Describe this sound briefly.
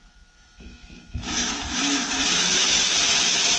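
Electric drill boring holes through a fiberglass pop-top roof, running in spurts.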